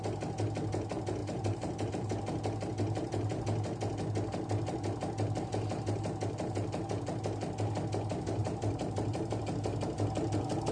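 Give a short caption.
Portable computerized embroidery machine (a CNY-branded Yoko clone) stitching a test design with a fast, even run of needle strokes, running smoothly after repair.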